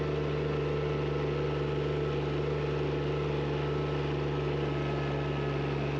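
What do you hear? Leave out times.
John Deere 655 compact diesel tractor running steadily as it tows a weighted roller, its engine pitch shifting slightly a couple of times.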